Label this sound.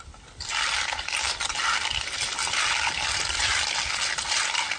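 wok stirring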